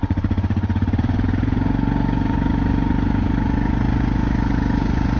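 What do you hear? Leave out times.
A motor vehicle's engine running at a steady speed.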